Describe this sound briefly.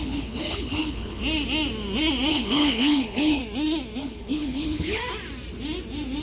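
Nitro engine of a Traxxas Slayer Pro RC truck running hard.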